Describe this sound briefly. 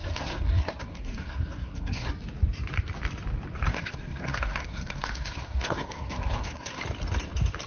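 Power wheelchair rolling down a wooden plank ramp and across a yard: irregular knocks and scuffs from its wheels over a low rumble.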